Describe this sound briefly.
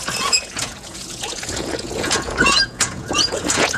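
Hand pump being worked, its handle clanking and squeaking, as water gushes into a metal bucket.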